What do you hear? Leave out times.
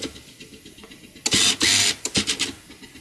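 Clicks, taps and scraping from a plastic laptop palm rest and its ribbon-cable connector being worked with a small screwdriver and handled.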